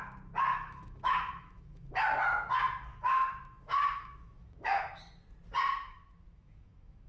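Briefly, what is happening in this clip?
Small mixed-breed puppy barking in short, sharp yaps, singly and in quick runs of two or three.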